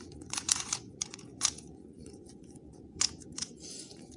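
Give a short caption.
Plastic puzzle cube being turned by hand.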